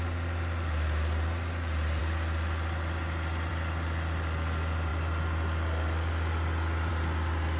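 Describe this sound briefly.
Small crawler bulldozer's diesel engine running steadily with a deep, even hum as the dozer pushes soil.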